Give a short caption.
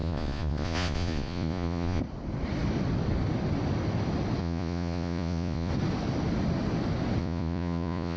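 Tropical-storm-force wind buffeting the microphone over the rush of surf breaking on the shore.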